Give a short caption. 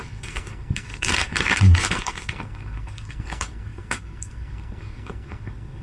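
Crisp packet crinkling and crisps being crunched while eaten, in a few short bursts.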